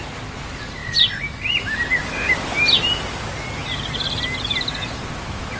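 Birds chirping, a string of short rising and falling whistled calls with a quick trill about three and a half to four and a half seconds in, over a steady background noise.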